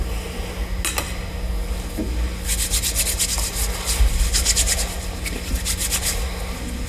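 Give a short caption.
Handling noise from objects at the altar: a few sharp knocks and clicks.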